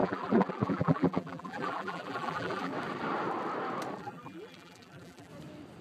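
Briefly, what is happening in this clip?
Wind buffeting the microphone.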